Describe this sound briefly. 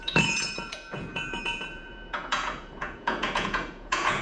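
Loose metal parts clanking.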